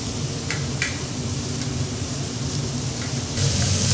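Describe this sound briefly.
Lobster meat and shell sizzling on a hot teppanyaki steel griddle, with scattered sharp clicks and scrapes of a metal spatula and tongs on the plate, over a steady low hum.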